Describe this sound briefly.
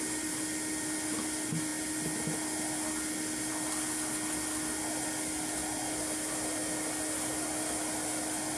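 A vacuum cleaner running steadily with an even motor hum, its hose and dusting brush sucking dust out of a pleated vacuum filter.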